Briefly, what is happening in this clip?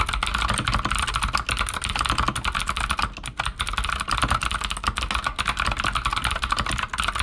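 Fast typing on a Keychron K14 mechanical keyboard with clicky Keychron Mechanical Blue switches.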